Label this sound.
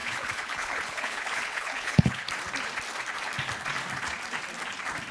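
applause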